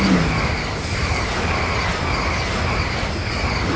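E6 series Shinkansen train passing close by at speed on snowy track: a loud, steady rush of wheels on rail and moving air. It starts suddenly as the train draws level and dies away near the end as the last car clears.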